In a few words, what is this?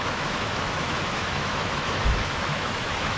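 stream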